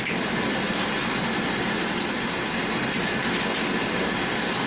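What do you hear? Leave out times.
A steady hiss with a few short clicks of small plastic balls knocking in a clear plastic cup as it is handled.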